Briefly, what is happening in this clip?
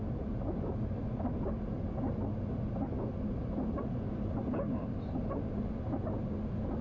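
Steady airflow and engine noise inside an airliner cockpit on final approach, with a steady low hum, windscreen wipers running, and many small irregular ticks of rain striking the windscreen.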